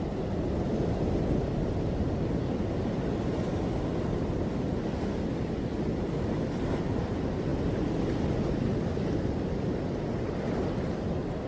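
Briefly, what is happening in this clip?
Steady rushing of ocean surf and wind, rising and easing a little in slow swells.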